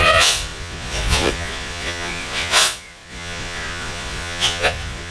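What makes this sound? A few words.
clicks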